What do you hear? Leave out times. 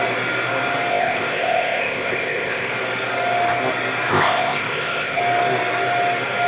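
Vacuum cleaner switched on.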